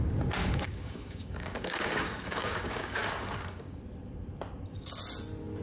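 Coffee gear being handled at a home espresso machine: scattered small clicks and clinks of beans, cup and metal parts, with a short rattle about four and a half seconds in.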